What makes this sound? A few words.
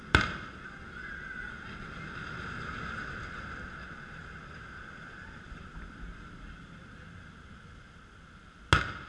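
fireworks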